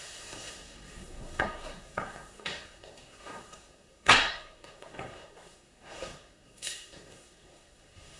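Trading cards and card supplies being handled and sorted on a table: scattered light clicks, slides and rustles, with one louder knock about four seconds in.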